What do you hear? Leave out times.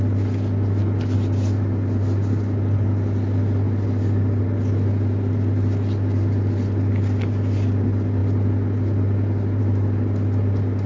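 A steady low hum, the loudest sound, with faint, scattered crinkles and scrapes of paper being folded and creased by hand.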